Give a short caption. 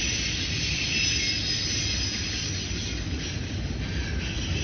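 Double-stack container well cars of a freight train rolling past on a curve: a steady rumble of wheels on rail, with high-pitched wheel squeal coming and going.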